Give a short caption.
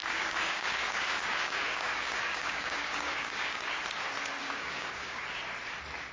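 Audience applauding.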